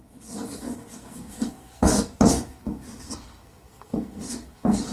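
Chalk writing on a blackboard: short scratches and taps of the chalk stick as letters are written, with a few louder strokes about two seconds in and near the end.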